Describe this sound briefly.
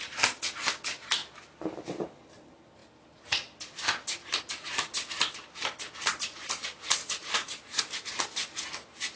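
A deck of tarot cards being shuffled by hand.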